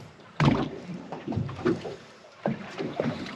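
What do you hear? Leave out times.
Water slapping and knocking against a fibreglass boat hull: irregular splashes and knocks.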